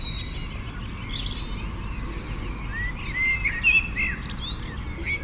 Dawn, Malvern, UK - Dawn
Recorded overnight on the 5-6th June as an experiment by hanging the microphone rig out of the dormer window facing east towards the back garden. The mics are flat against the roof tiles which seems to enhance the stereo separation and maybe even a certain amount of boundary effect. The fox at the beginning has an echo I have not heard before, probably from the side of the Malvern Hills. The many jets are because of an international flight line a few miles south in Gloucestershire and is unusually busy possibly because of relaxed Covid restrictions in the UK. The cuckoo is the first I have heard for a few years. The ducks are 14 chicks, now almost fledged and ready to fly on our pond. This is the second year Mallard have nested here. This section of the overnight recording starts at 4.05am and on this day 77 years ago my Uncle Hubert was preparing to go ashore at Arromanches. I wonder what sounds he would have heard.
England, United Kingdom, June 2021